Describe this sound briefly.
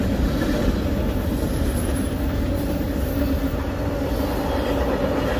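Freight train cars, covered hoppers and tank cars, rolling past: a steady rumble of steel wheels on the rails.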